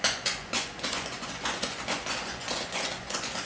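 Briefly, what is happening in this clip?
Sparks crackling in quick, irregular pops and ticks, in two busy clusters.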